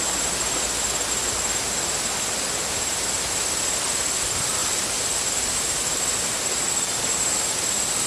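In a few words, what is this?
insect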